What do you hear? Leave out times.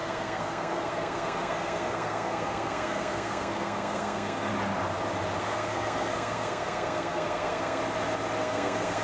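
Class 60 diesel-electric locomotive pulling a tank train away from a loop under power: a steady engine note with a held whine, growing steadily louder as the locomotive approaches.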